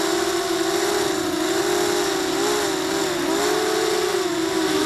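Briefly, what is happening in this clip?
ZMR250 racing quadcopter's four DYS BE1806 2300KV brushless motors spinning KingKong 5040 bullnose props, heard from the onboard camera. It is a steady buzzing whine whose pitch keeps wavering up and down with the throttle.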